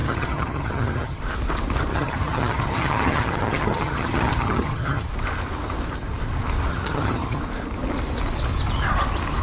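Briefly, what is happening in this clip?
Mountain bike riding down a dirt trail: steady wind buffeting the camera's microphone, with tyre noise and scattered clicks and rattles from the bike over rough ground.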